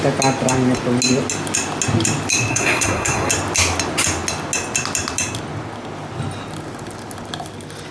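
Plastic tea strainer and steel pans clicking and tapping against each other as tea is poured through the strainer: a quick, uneven run of sharp clicks, about four a second, that stops about two-thirds of the way through.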